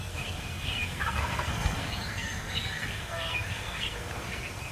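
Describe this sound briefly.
Wild turkey gobbling at dawn, with songbirds chirping throughout.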